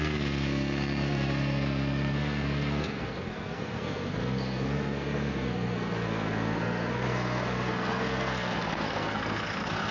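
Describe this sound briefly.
Engines of slow-moving funeral vehicles (a motorcycle hearse with sidecar, a hearse car and a limousine) running as they pull away and drive past, a steady drone that rises a little in pitch.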